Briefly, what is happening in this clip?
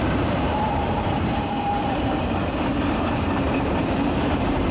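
Norfolk Southern freight train's autorack cars rolling past with a steady, loud noise of steel wheels on rail.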